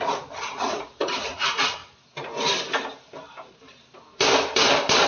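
A metal ladle scraping and stirring in a large metal pot, a soft rasping scrape about once a second. Near the end come several louder, sharp clanks of metal on metal.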